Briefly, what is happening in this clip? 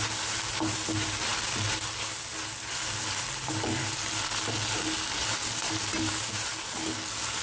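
Chopped onions and capsicum sizzling in oil in a stainless steel pan, stirred with a metal spatula that scrapes and clicks against the pan now and then.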